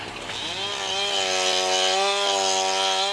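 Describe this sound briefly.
Firefighter's gas-powered saw cutting through a house's shingled roof to vent the fire. It revs up, rising in pitch, and runs at full speed in three long bursts.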